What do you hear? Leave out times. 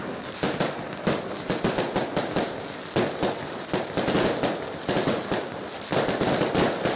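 Fireworks and firecrackers going off without a break.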